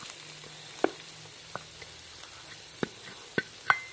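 Wooden spoon knocking and scraping against a metal pan while boiled potatoes are mashed and stirred into oily onion-tomato masala: about five sharp knocks over a faint sizzle.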